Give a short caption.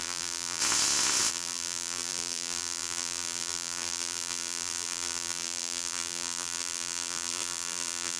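Century flux-core wire-feed welder arc running a bead on 22 gauge sheet steel at a hotter setting.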